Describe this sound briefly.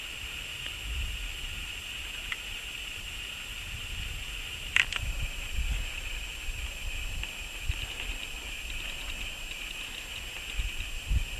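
Wind and movement rumbling on the microphone of a camera carried down a snow slope on skis, uneven and gusty, over a steady high hiss.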